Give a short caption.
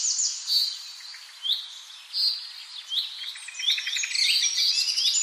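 Birds singing and chirping without pause.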